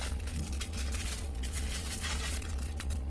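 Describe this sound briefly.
Small plastic bags of diamond-painting drills crinkling as they are handled and sorted, in four spells of rustling with short pauses between them, over a steady low hum.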